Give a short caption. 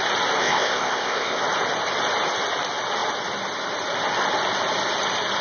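Heavy rain shower pouring steadily, a dense even hiss.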